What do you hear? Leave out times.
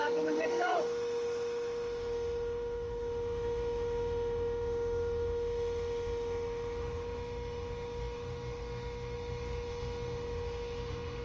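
Homemade model airboat's propeller and motor running with a steady, even-pitched whine.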